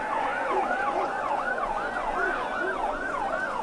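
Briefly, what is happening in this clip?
Fire truck siren in a fast yelp.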